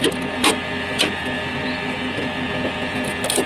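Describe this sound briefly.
Metal hand tools picking, scraping and snipping at a damaged radiator core's fins and old sealant.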